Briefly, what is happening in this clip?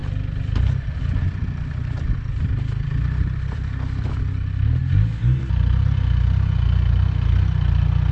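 An off-road 4x4's engine running on a rough track.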